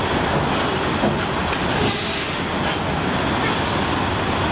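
Steady, even engine rumble aboard a car ferry.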